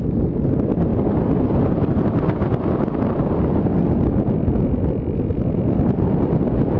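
Airflow buffeting the microphone of a camera riding on an aircraft in flight: a loud, steady rush of wind noise, with a faint steady high-pitched whine above it.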